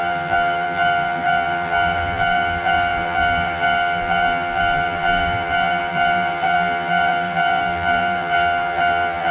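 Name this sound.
train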